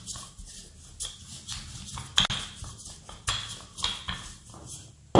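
Wooden rolling pin rolling out dough on a stainless steel worktop: irregular soft knocks and rolling strokes, with a louder thump near the end.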